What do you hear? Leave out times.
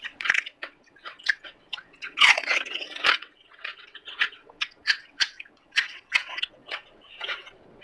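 Pani puri being eaten close to the microphone: crisp fried puri shells cracking and crunching between the teeth, with wet chewing of the spicy water-filled shells.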